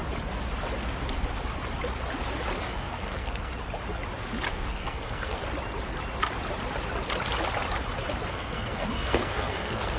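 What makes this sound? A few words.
water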